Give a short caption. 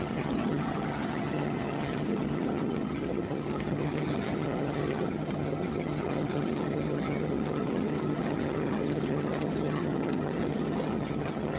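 Heritage steam railway carriage running along the track: a steady rumble of wheels on the rails, with scattered clicks.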